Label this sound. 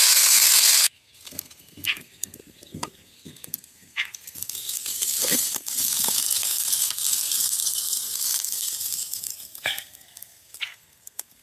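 frying food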